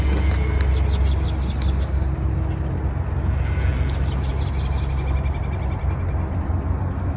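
Rapid chirping trills of small calling animals, two runs of quick repeated chirps, over a steady low engine hum from heavy machinery.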